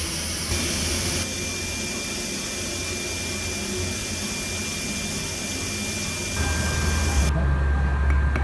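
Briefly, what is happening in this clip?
Steady background hiss with a faint steady high tone and a low hum, typical of operating-room equipment noise.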